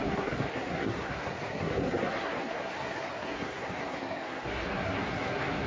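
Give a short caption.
Storm wind blowing across an open ship's deck and buffeting the microphone, with water sloshing in the swimming pool.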